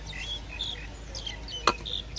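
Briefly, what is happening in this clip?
Many short bird chirps and tweets, quick and scattered throughout, over a steady low hum.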